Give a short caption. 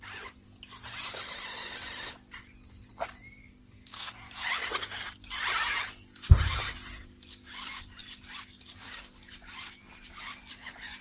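A small RC crawler truck's electric motor and gears whine in stop-start spurts as it is throttled over a dirt mound.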